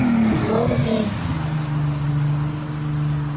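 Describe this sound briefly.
A car engine revving high.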